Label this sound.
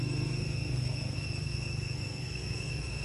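insects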